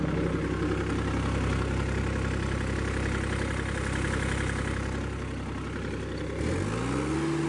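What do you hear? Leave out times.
Yanmar 3TNV84 three-cylinder diesel engine of a 2004 John Deere 3225C mower running steadily at low speed.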